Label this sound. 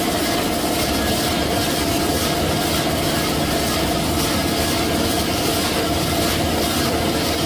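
machine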